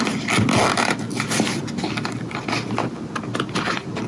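Louis Vuitton Rosalie monogram-canvas coin purse being handled: its small metal zipper pulled in short strokes, with light rustles and clicks of the canvas and leather, the loudest a second or so in.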